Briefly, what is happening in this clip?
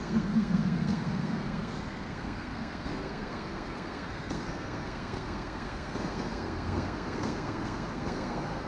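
Steady rushing noise of an indoor tennis hall, with a few faint knocks of a tennis ball being struck during a rally.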